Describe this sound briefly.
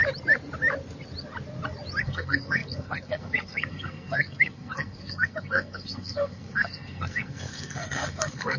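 A group of grey francolins foraging, giving many short, soft chirping calls throughout.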